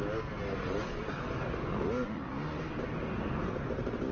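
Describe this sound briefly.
Dirt bike engine revving hard on a dirt track, its pitch climbing and dropping over and over as the rider opens and closes the throttle through the corners and jumps.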